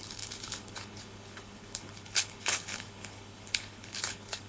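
Soft wrapping being pulled and crumpled off a plastic dinosaur figure by hand: faint, irregular crinkles and rustles, with a few sharper crackles in the second half.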